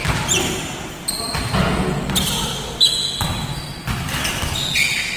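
Basketball game on a hardwood court: the ball bouncing, sneakers squeaking on the floor, and players calling out. A sharp knock stands out about three seconds in.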